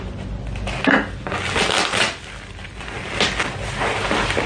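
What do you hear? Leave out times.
Black plastic bubble-wrap mailer crinkling and rustling as it is opened by hand.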